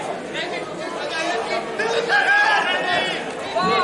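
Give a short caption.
Several voices calling out and chattering over one another during open play on a football pitch, the shouts echoing around a large, sparsely filled stadium.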